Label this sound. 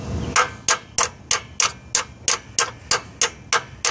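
hammer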